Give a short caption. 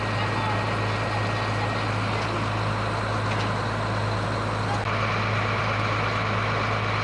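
A fire engine's motor running steadily with a low hum.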